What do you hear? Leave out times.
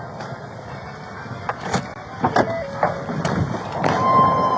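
Patrol car cabin with a low engine and road rumble, broken by sharp clicks and knocks as the deputy handles the controls and door and gets out of the car.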